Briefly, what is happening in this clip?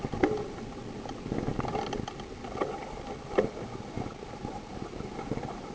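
Mountain bike ridden over a rough, wet trail, heard through a camera mounted on the bike: constant loud rattling and clatter from the bike and mount, with frequent sharp knocks over bumps and roots and the rumble of the knobbly tyres.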